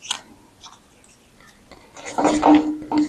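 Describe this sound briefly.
Blue painter's tape being pulled off the roll: a few light handling clicks.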